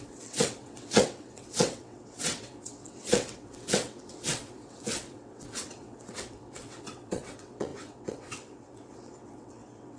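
Chinese cleaver chopping green onions on a cutting board, in single knocks about every half second. The knocks grow softer and sparser after about five seconds and stop near the end.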